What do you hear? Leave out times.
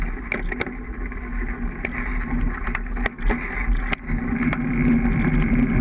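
Continuous rumble of a rigid, unsuspended 2013 Fatback fat bike rolling down dirt singletrack, heard through a camera fixed to the bike: fat-tyre noise, trail bumps and frame rattle running loud and unbroken.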